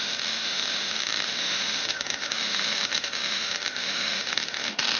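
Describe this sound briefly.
MIG welder arc crackling steadily as a steel bar is welded onto a truck's body.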